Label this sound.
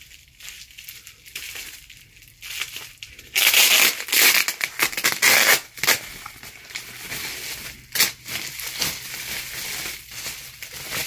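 bubble wrap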